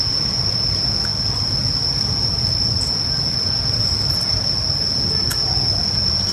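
Steady high-pitched insect trill that holds one unbroken tone throughout, over a low steady rumble, with a few faint clicks.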